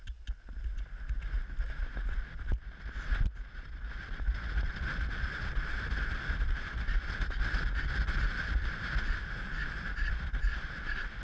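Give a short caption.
A horse's hooves striking sandy dirt under a ridden horse, with wind rushing over the microphone.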